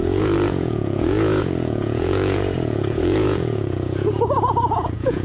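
Mini dirt bike's small engine running under way on a dirt track, its revs rising and falling repeatedly as the throttle is worked.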